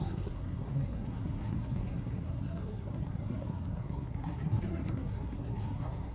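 Harley-Davidson touring motorcycle's V-twin engine idling steadily, close up, with a couple of brief light knocks about a half and four and a half seconds in.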